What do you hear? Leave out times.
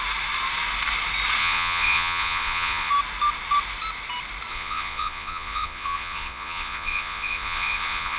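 Steady wind noise over the microphone of a paraglider in flight, a continuous hiss with a low rumble.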